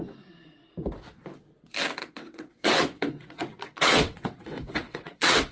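Hard plastic parts being handled and pried at: a run of short, sharp clacks and crackles, coming quicker near the end.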